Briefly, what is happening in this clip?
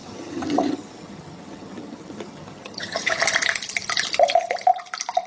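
Water poured from a pitcher into a glass tumbler.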